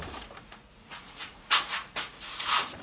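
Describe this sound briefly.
Scattered rustling and light knocks of handling at a workbench.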